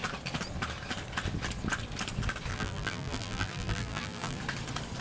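A carriage horse's hooves clip-clopping on a paved street as it pulls a kalesa, over a steady low rumble from the moving carriage.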